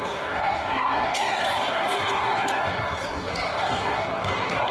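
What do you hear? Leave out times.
Basketball being dribbled on a hardwood gym floor, with a crowd's voices and shouts filling the hall.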